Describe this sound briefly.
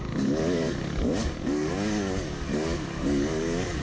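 Dirt bike engine heard from on the bike, revving up and down constantly under quick throttle changes on rough trail.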